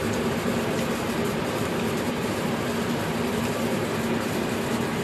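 Steady machine hum with a low drone and a light hiss, unchanging throughout, like a fan or similar appliance running.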